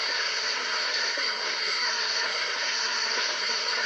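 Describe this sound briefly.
Steady, loud hiss of static with no distinct events: noise on the soundtrack of an old videotape being played back.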